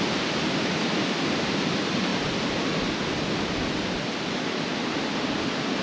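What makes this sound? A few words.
stream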